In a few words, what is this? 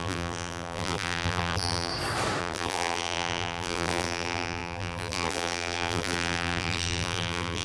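squash ball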